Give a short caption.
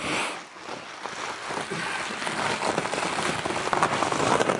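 Bubble wrap being pulled off and bunched up by hand: a continuous crinkling crackle of plastic with many small sharp clicks.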